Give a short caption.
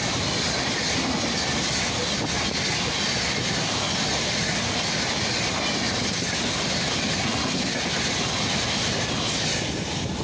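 An express passenger train hauled by a WAP7 electric locomotive passes at speed.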